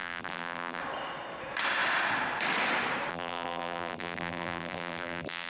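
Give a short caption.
Ball hockey play.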